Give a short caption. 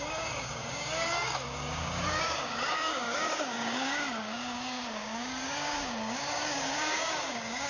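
Small glow-fuel (nitro) engine of an RC snowmobile, revving up and down again and again as the sled is driven over snow.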